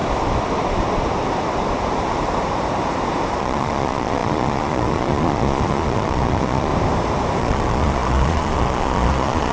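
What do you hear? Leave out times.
Whitewater of a rocky river rapid, rushing steadily.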